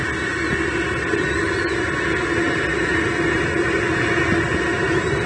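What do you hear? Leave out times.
Steady background rumble and hiss with a faint hum, and a few faint short high chirps.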